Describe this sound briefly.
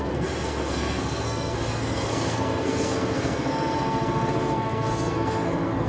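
St. Maries River Railroad diesel locomotives hauling a lumber train, engines rumbling as the train rolls past, growing louder as it nears.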